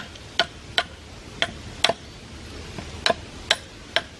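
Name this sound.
knocking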